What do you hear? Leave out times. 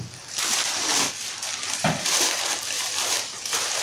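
Plastic carry bags of grapes and the clear plastic liner bag rustling and crinkling in irregular bursts as a bag of grapes is pressed down into a carton.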